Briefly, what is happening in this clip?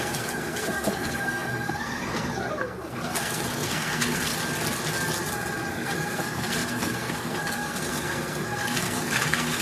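Small electric paper shredder running as paper is fed through, its motor whine wavering up and down in pitch.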